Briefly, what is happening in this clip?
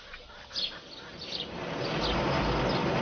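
Birds chirping in short, falling calls.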